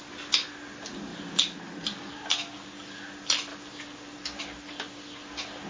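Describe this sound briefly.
Close-miked eating of fried rice and egg curry.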